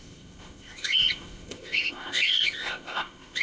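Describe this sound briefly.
Pet aviary birds calling: cockatiels and other small birds giving short chirps and whistled calls.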